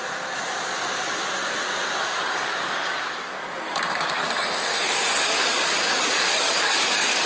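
Three-rail model train cars rolling past on the layout's metal track, a steady rattling rolling noise of wheels on rails. About halfway through it changes abruptly, with a few sharp clicks, to another train passing.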